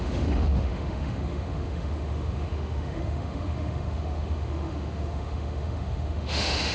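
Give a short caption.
Tobu 9000 series electric train running through a subway tunnel, heard from inside the car: a steady low rumble of wheels on rail.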